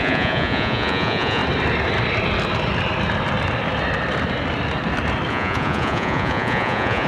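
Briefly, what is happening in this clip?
O-scale train running along its track: a steady rumbling noise of the moving train.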